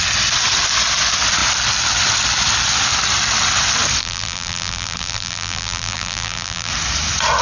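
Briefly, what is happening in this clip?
Green beans and mushrooms sizzling in a cast-iron skillet over a wood fire as they are stirred with a metal slotted spoon. A steady hiss.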